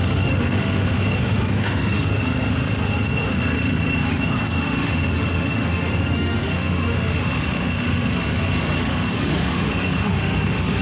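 Outdoor ambience: a steady low rumble, with a steady high-pitched whine over it and short high chirps repeating every second or so.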